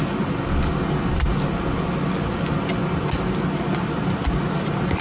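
Chrome trading cards being flipped through by gloved hands: a few short, sharp clicks as the stiff cards tap and slide against one another, over a steady low hum.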